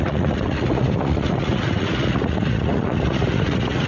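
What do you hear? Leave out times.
Loud, steady rush of wind buffeting the microphone over the running noise of a moving vehicle.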